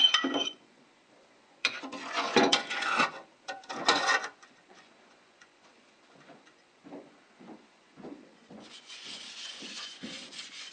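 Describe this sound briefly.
Scraping and scrubbing a wet cast-aluminium rotary-table part in degreaser.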